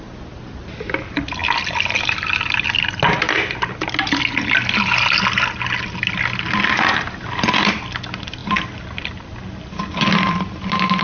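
A red mixed drink poured over ice into two glass tumblers, starting about half a second in: liquid pouring and splashing, with scattered clinks of ice against glass.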